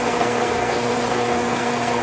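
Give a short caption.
A steady machine hum, even and unchanging throughout.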